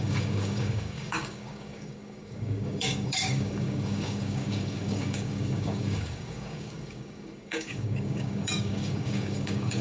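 Steel ladle and spoon scraping and clinking against an aluminium pressure cooker and a small steel bowl as cooked dal is scooped and stirred, with a handful of sharp metallic clinks over a low background hum.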